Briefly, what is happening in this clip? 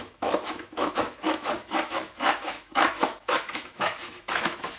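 Scissors cutting through thin cereal-box cardboard.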